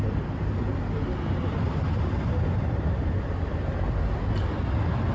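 Steady low rumble of street traffic, growing slightly louder partway through, with a faint click about four seconds in.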